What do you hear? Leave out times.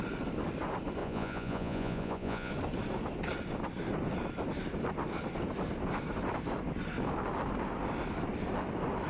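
Steady rush of wind over the microphone of a camera moving at riding speed with road bicycles, mixed with tyre and road noise on a concrete road and scattered small knocks.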